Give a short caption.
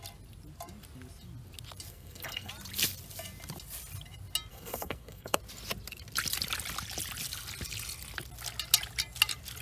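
Water splashing, dripping and trickling in an enamel bowl as small fish and crabs, and later leafy greens, are washed by hand, with scattered light clicks.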